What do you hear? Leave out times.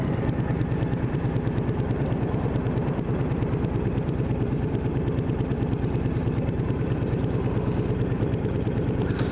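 Honda VTX 1300R's V-twin engine idling steadily, with a fast, even rhythmic pulse heard close up from the rider's seat.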